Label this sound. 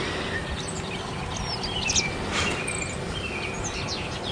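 bird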